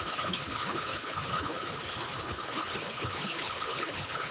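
Steady riverside ambience: an even, soft rush of background noise with a faint steady high tone running through it, and no distinct events.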